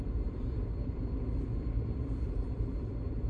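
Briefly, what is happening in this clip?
Steady low rumble heard from inside a stationary car: the engine idling with cabin and road noise.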